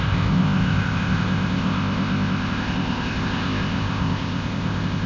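Kawasaki Teryx KRX side-by-side's parallel-twin engine running at fairly steady revs, wavering slightly, with a brief dip about four seconds in.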